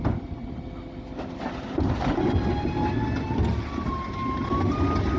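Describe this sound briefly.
Dennis Elite 6 refuse lorry's Terberg OmniDe bin lift tipping two wheelie bins: the bins clatter and bang against the lift while a hydraulic whine rises.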